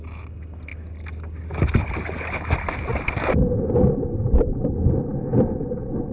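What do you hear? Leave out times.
Hooked shark thrashing at the surface beside a kayak.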